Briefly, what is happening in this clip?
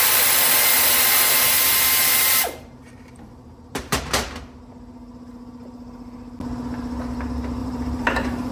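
A power tool running in two steady, even bursts.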